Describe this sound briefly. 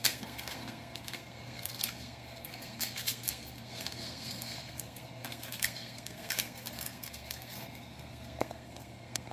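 Hands fitting a new Motobatt gel battery and its terminal connectors into a scooter's battery compartment: scattered clicks and taps of small parts, with crinkling, crackling handling noise over a faint steady hum.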